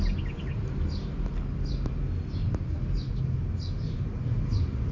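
A bird calling over and over: short high chirps, each dropping in pitch, about one or two a second, over a steady low rumble.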